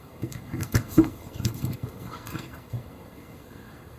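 An irregular run of light clicks and knocks from a broken tile and a glue applicator stick being handled on a tabletop, the loudest about a second in.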